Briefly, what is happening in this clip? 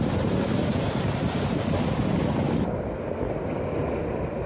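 Surf washing against the rocks of a breakwater, with wind buffeting the microphone.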